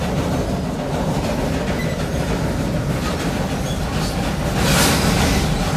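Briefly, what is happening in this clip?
Amtrak Capitol Corridor passenger train rolling over a steel truss railroad bridge, heard inside the coach: a steady low rumble of wheels on rails.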